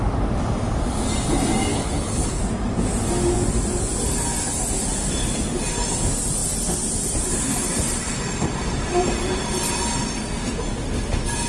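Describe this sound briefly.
CrossCountry HST departing.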